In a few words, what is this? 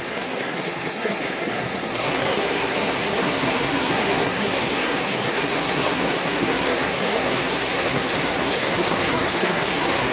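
stream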